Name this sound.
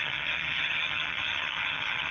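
model train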